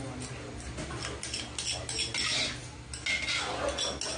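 Long metal spoon stirring a thick, sticky peanut sauce in a metal wok, scraping and clinking against the pan, with one sharp clink a little past three seconds in.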